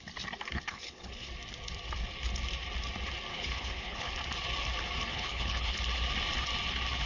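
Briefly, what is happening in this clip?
Motorless drift trike coasting downhill, its hard rear wheels hissing and rattling over wet asphalt, with wind gusting on the microphone.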